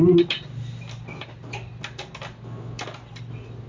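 A man's held sung note ends about half a second in. Then come light, irregular clicks and taps of hands handling an electric stand fan's wire guard and plastic parts.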